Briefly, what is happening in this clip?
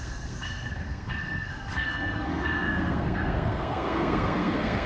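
Amtrak Empire Builder passenger train, led by a GE P42DC diesel locomotive, pulling in past the platform. A bell rings in steady strokes as it nears.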